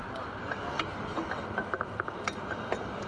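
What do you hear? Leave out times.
Scattered light clicks and clinks from metal tools and parts being handled, over a steady background hiss.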